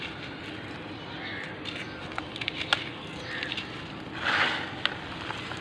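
Dry gritty charcoal lumps crushed and crumbled between the fingers: crunching with small sharp crackles as the grit falls onto a bed of crumbs. About four and a half seconds in comes a louder rush as a handful of grit is poured out. A steady low background hiss runs underneath.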